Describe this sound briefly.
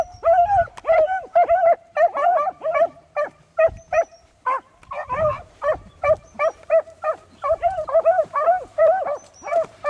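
Beagles giving tongue while running a rabbit's scent line.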